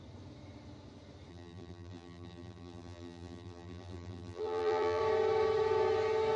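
Low rumble of a train, then a locomotive horn sounds about four and a half seconds in, a loud held blast that continues to the end.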